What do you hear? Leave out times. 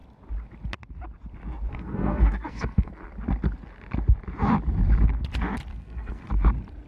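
Churning whitewash of a broken wave washing over a bodyboard's camera, a dense rushing of water and bubbles with many splashes.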